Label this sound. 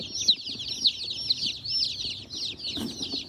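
chicks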